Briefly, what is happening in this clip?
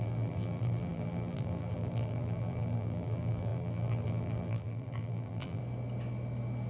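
Wet chewing of a sauced chicken wing.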